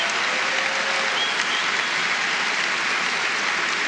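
Large audience applauding steadily, a dense even clapping with no break.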